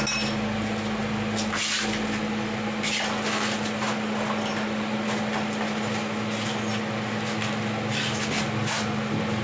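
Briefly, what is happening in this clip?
Scattered metal clanks and knocks as a metal bar is positioned and clamped in the steel vise of an abrasive cut-off saw, over a steady low hum.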